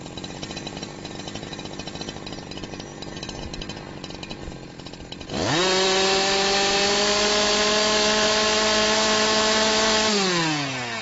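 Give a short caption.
Zimani 372XP PRO two-stroke chainsaw engine revved to full throttle and held there.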